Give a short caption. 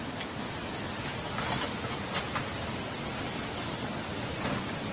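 Steady rushing noise of torrential floodwater and heavy rain.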